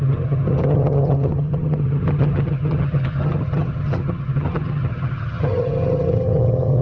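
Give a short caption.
Toyota GR86's 2.4-litre flat-four engine through a Cobra aftermarket exhaust, cruising at steady part throttle, heard from inside the cabin as a steady low drone.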